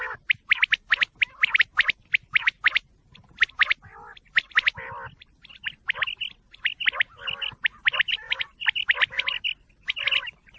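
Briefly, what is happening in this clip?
Female common quail calling.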